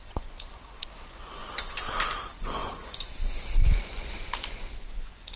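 Scattered computer mouse clicks and keyboard keystrokes, with a low thump about three and a half seconds in.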